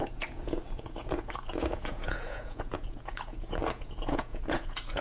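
Close-up chewing of braised chicken drumstick, with irregular crunches as the soft, slow-cooked chicken bones break between the teeth.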